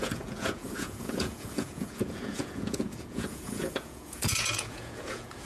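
Small metallic clicks and clinks of a socket tool and a loosened 14 mm seat-mounting bolt as the bolt is spun out by finger, with one louder metal clatter about four seconds in.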